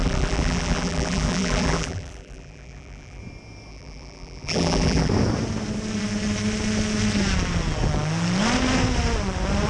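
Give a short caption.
Traxxas Aton quadcopter's motors and propellers whirring, the pitch rising and falling as the throttle changes.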